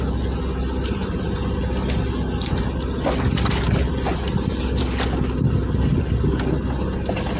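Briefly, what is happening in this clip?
Steady hum of an engine aboard a small fishing boat.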